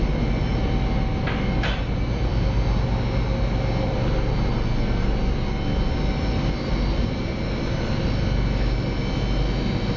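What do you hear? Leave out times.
Steady, loud mechanical running noise with a constant low hum and several fixed tones, unchanging in pitch.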